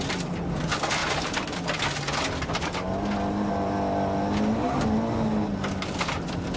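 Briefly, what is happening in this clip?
Rally car engine heard from inside the cabin, pulling hard through the gears on a gravel stage, its note holding, climbing and dropping sharply at each shift and lift. Loose gravel and stones clatter against the underbody and wheel arches throughout.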